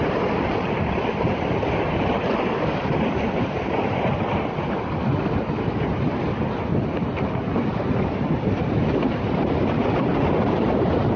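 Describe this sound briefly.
Wind buffeting the microphone over choppy lake waves washing against the rocks of a stone breakwater, a steady rushing noise with no break.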